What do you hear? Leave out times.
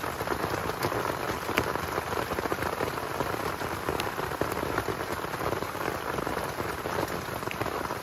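Heavy rain falling steadily, with occasional sharp single ticks of drops striking.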